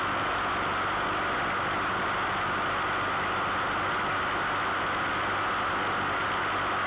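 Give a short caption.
Vehicle engine running steadily at cruising speed, mixed with road and wind noise. It is very loud and constant, with a steady low hum under a dense hiss, and the pitch does not change.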